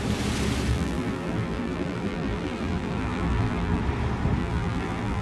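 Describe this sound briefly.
Ocean surf washing at the shore, with wind buffeting the microphone.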